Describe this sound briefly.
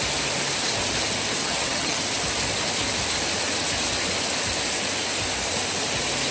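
Heavy rain falling steadily, heard from under a corrugated metal porch awning.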